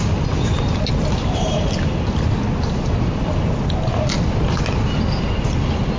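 A person eating: chewing, with scattered light clicks of a plastic spoon against a plastic food container, over a steady low background rumble.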